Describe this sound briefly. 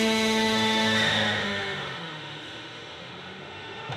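Mercedes-AMG GT Track Series' twin-turbo 4.0-litre V8 held at steady high revs while the rear tyres spin and screech in a smoky burnout.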